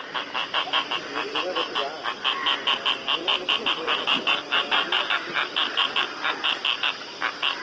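Asian openbill stork sounds: a fast series of dry clicking pulses, about five a second, over a faint lower wavering tone.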